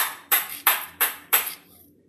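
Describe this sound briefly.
Kitchen knife slicing a red onion on a cutting board: sharp knife strokes clicking against the board.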